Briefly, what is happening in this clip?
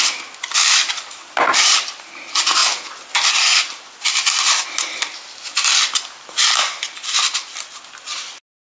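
Raw zucchini being twisted through a handheld hourglass spiralizer on its thick-noodle blade.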